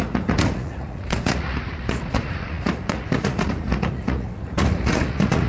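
Aerial fireworks shells bursting in a large display: sharp bangs in quick, irregular succession, several a second, over a continuous low rumble of overlapping reports.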